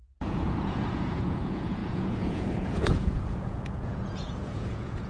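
A single crisp click of a sand wedge striking a golf ball on a pitch shot, about two and a half seconds in, over faint outdoor background noise.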